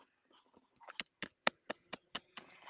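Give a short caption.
Dry plant material crackling and snapping in quick, irregular succession, the sound of dry leaves and stalks being handled or broken.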